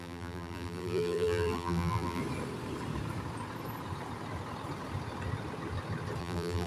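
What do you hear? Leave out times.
Traffic noise from a motor scooter riding slowly through congested traffic: the scooter's small engine and the surrounding bus and car engines make a steady rumble.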